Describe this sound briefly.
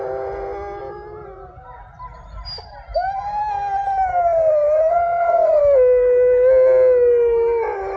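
Grey wolves howling.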